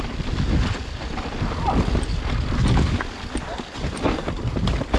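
Mountain bike ridden along a trail: wind buffets the microphone in a steady low rumble, and the tyres and frame clatter over bumps in short irregular knocks.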